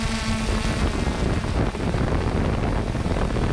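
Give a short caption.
Multirotor drone motors and propellers humming steadily, with wind rushing over the microphone.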